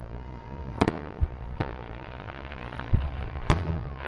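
Aerial fireworks shells bursting in the distance: several sharp echoing bangs, some about a second apart, with duller thumps between them and a short hissing crackle near the end.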